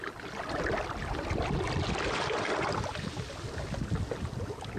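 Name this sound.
sea waves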